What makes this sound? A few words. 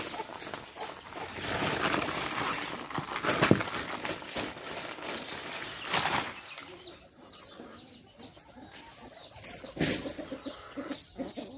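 chicken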